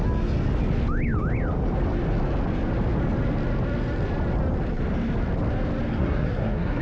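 Steady low drone of a crab boat's engine and hydraulic trap hauler while the trap line is being hauled up over the davit block. A brief up-and-down squeal comes about one and a half seconds in, and a whine of several tones rises in near the end.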